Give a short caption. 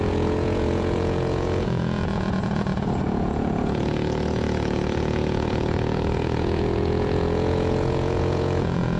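Flat kart's engine running hard at racing speed, heard from the driver's seat.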